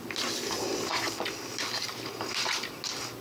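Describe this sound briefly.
Close-up chewing of crisp iceberg-lettuce salad, with irregular crunches and a fork clicking and scraping in the salad bowl.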